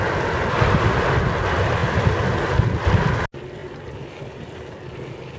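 Wind buffeting the camera microphone on a moving bike, a loud rumbling hiss with road noise under it, cutting off abruptly a little under three and a half seconds in to a quieter steady wind hiss.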